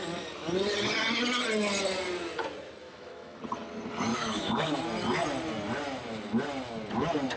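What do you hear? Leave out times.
People talking; the words are not clear enough to make out.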